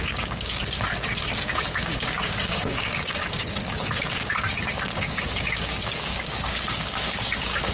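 Battered small fish deep-frying in a wok of hot oil: steady sizzling with dense crackling, and one sharper click about four and a half seconds in.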